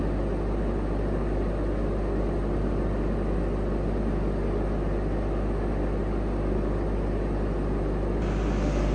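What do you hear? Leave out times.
Orbital TIG welding machine running through an automatic weld: a steady machine hum and hiss.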